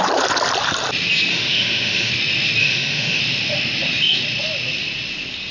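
Pool water splashing and sloshing, which stops abruptly about a second in. A steady high-pitched insect chorus follows, with a few faint short calls, fading out near the end.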